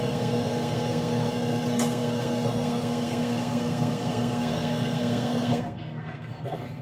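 Samsung front-load washer spinning its drum, sped up to double speed: a steady motor whine with a hum over a noisy rush of the drum. There is a single click about two seconds in, and the sound drops away abruptly about six seconds in.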